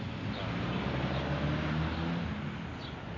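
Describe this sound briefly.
Street traffic with a vehicle engine running close by.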